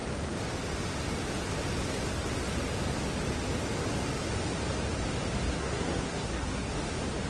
Soundscapes > Nature
Sea breaking on shore early evening Escarpa Madeira November 2024
Sea breaking on shore early evening Escarpa Madeira - recorded on iPhone SE
Beach, Evening, Madeira, Ocean, Waves